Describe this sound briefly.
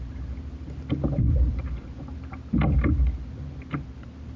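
Scattered knocks and thuds on a plastic fishing kayak as a large striped bass is held and unhooked in the angler's lap, over a low rumble of wind and water.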